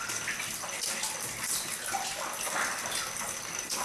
Andenne, Belgique - Underground mine
Short soundscape of an underground mine. Rain into the tunnel and reverb.
Andenne, Belgium, 25 December 2018, 16:00